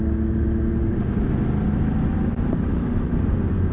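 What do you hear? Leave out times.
Yamaha R1's inline-four engine under way, heard from inside the rider's helmet.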